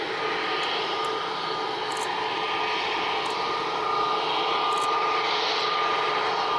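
Airbus A320neo's CFM LEAP-1A turbofan engines at taxi idle as the airliner taxies toward the listener: a steady whine over a rushing hiss, growing slightly louder over the last few seconds.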